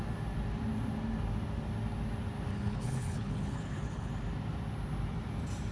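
Steady low room noise of a restaurant dining room, with two brief high-pitched sounds about two and a half and five and a half seconds in.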